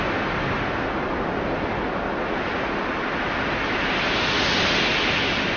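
A loud, even rushing noise like surf or wind, with no tones or clicks, swelling to a peak about four and a half seconds in and then easing off.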